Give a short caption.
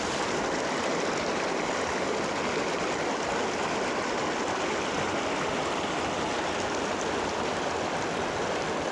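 River current rushing steadily through a shallow, rocky riffle: an even, unbroken wash of moving water.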